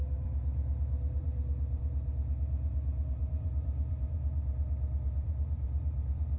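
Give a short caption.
EMD SD40-2's turbocharged 16-cylinder 645E3 diesel prime mover running under load during a load test: a loud, deep, pulsing drone.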